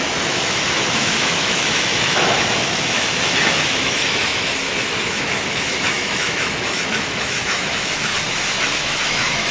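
Electric arc welding on a butt weld in steel plate: a steady frying crackle of the arc that runs unbroken, with no pauses between runs.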